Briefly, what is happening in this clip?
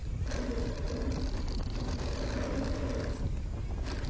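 Mountain bike riding a dirt trail: tyres rolling and the bike rattling over the ground, with wind rushing over the microphone. The noise is steady, with brief dips several times.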